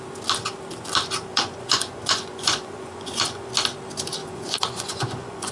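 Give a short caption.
Chef's knife chopping green bell pepper on a wooden end-grain cutting board.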